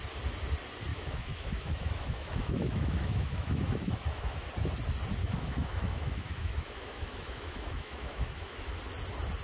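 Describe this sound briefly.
Wind buffeting the microphone as an uneven low rumble.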